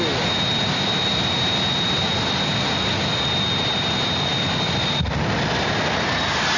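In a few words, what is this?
jet engine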